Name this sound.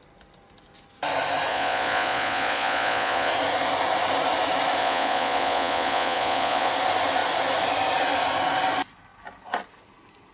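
electric blower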